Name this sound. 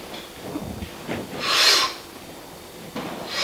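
breathing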